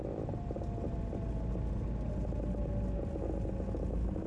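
Grumman AA-5A Cheetah's four-cylinder Lycoming engine and propeller running at low power during the landing rollout, heard from inside the cabin as a steady, loud rumble. A faint thin tone sets in about half a second in and sinks slightly in pitch.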